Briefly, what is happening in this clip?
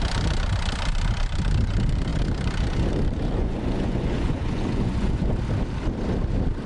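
Grey Ferguson TE20 tractor's engine running steadily under load as it pulls a mounted plough through grassland.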